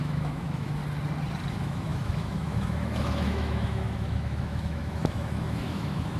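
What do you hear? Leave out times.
Road traffic going by.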